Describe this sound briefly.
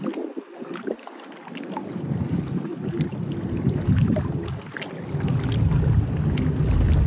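Sea water lapping and splashing.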